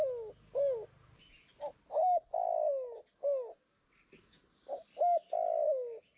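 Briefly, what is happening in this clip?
Spotted dove cooing.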